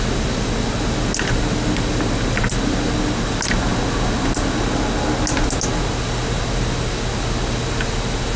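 Scattered clicks from a computer mouse and keyboard, about ten at irregular intervals with a quick cluster in the middle, over a steady low electrical hum and hiss.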